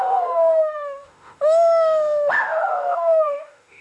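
Small terrier-type dog howling in distress at being separated from her companion dog, who has been taken away. It is a run of long howls, about three, each sliding up briefly and then falling slowly in pitch.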